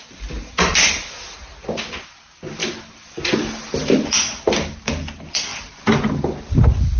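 Irregular knocks, clicks and rustles, the loudest about half a second in, with dull low thuds near the end: footsteps and door handling as someone walks through a hallway holding the phone.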